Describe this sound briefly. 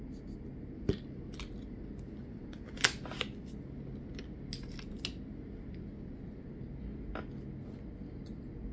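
Light clicks and taps of small glass nail polish bottles and stamping tools being handled and set down on a table.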